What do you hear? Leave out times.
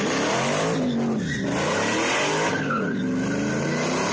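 A stripped Mercedes CLS550's V8 engine running at high revs as the car spins donuts, its rear tyres screeching and smoking on the asphalt.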